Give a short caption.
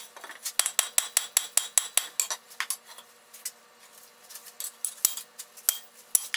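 Power hammer forge-welding a white-hot joint in heavy flat steel bar.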